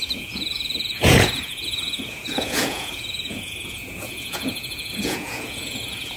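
Insects chirping in the background: a steady high buzz with rapid pulsing trills repeating every second or so. About one and a half seconds in, a short loud burst of noise stands out above them.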